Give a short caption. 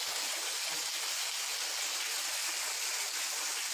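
Heavy monsoon rain pouring down steadily, a dense even hiss of rain hitting the ground and roofs.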